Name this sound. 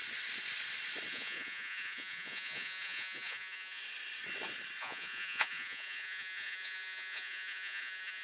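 arc welder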